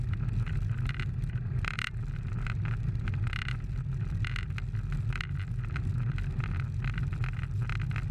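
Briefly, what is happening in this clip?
Heavy wind rumble on a bicycle-mounted camera's microphone at road-race speed, with steady road and tyre noise rattling through it.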